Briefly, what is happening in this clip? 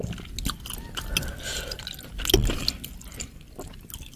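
Close-miked eating: wet chewing and slurping of shimeji and oyster mushrooms and meatball in a thick spicy sauce, with a fork scraping and clinking in the glass bowl. Short clicks and smacks run throughout, with several louder wet slurps.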